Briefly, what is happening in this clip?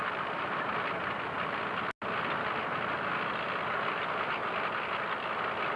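Hetzer tank destroyer's engine running with its tracks moving, a steady mechanical din.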